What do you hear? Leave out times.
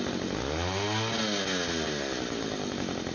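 After a few faint clicks.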